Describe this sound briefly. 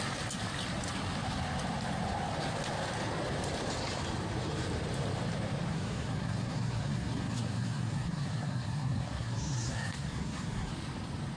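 Steady low rumble of distant road traffic, with a few light water splashes from a swimming monkey.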